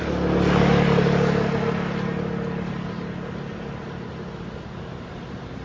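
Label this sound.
vehicle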